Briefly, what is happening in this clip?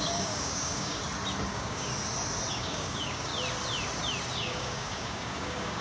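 Outdoor insect chorus: a steady buzzing background.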